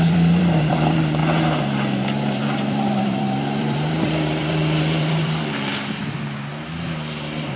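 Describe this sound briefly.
John Deere Gator utility vehicle's engine running as it drives in circles.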